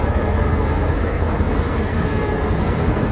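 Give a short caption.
EMD GL22 diesel-electric locomotive running with a steady low rumble.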